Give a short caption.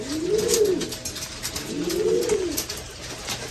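Buchón Gaditano pouter pigeon cooing over and over, one rising-and-falling coo after another, while it bows with its crop inflated.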